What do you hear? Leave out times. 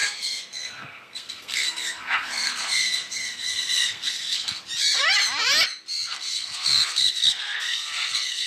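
Blue-and-gold macaws squawking loudly, many harsh calls overlapping.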